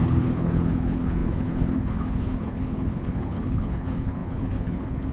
馬公港, Penghu County - In the dock
In the dock
Zoom H2n MS+XY
Penghu County, Taiwan, 22 October 2014